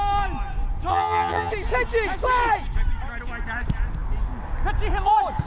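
Men shouting on a football pitch: one long held call at the start, then a run of short shouts and another call near the end, with no clear words.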